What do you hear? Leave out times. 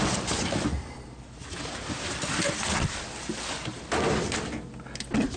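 Wet laundry being pulled and shifted by hand in a top-load washer tub around the agitator, with irregular rustling and swishing and a few sharp knocks against the tub. The clothes are being spread out from a tight ball that had thrown the washer off balance.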